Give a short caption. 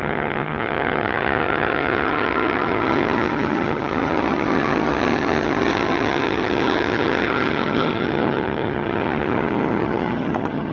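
Jet engines of an Airbus A330-200 airliner on final approach, passing close by: a loud, steady rumble with a whine that slides slowly down in pitch as the plane goes past.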